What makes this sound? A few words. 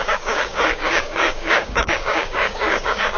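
insects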